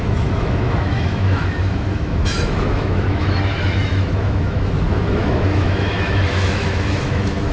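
Freight cars of a double-stack intermodal train rolling past at speed: a steady, loud rumble of steel wheels on rail, with a sharp clank about two and a half seconds in and faint wheel squeal.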